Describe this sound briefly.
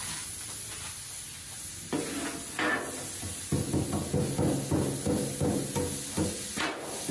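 Metal spatulas chopping and scraping riced cauliflower on a Blackstone steel flat-top griddle over a light sizzle.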